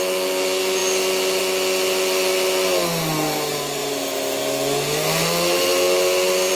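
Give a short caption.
Hilda rotary tool running a small drill bit through a flexible shaft and mini drill chuck, cross-drilling a brass bar.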